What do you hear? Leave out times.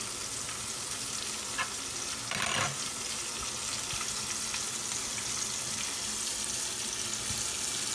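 Breaded crappie fillets frying in hot oil in a skillet: a steady sizzle with scattered small pops.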